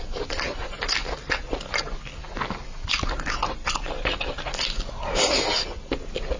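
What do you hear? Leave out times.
A person chewing a mouthful of food: a steady run of short wet clicks and smacks, with a few louder bursts now and then.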